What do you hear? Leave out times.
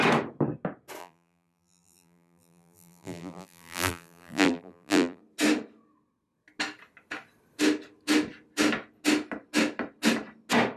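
Rubber mallet knocking on the wooden parts of an antique dining chair.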